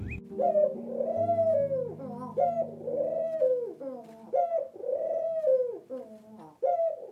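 Pigeons cooing: a run of repeated coos, each rising and then falling in pitch, one after another with short gaps.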